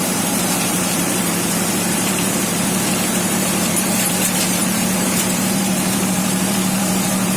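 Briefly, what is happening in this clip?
MSRTC bus's diesel engine running on the road, heard from inside the bus: a steady engine drone under road noise.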